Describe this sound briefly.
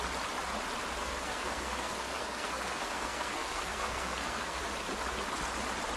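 Shallow river rushing steadily over a stony riffle, the water running a little high.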